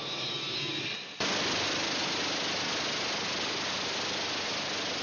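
Su-35S's 30 mm GSh-30-1 single-barrel cannon firing long, rapid bursts whose shots blur into one continuous rattle. A first burst tails off about one and a half seconds in, and a second burst starts abruptly right after it.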